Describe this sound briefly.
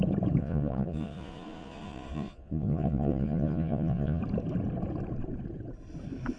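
Scuba diver breathing through an open-circuit regulator underwater.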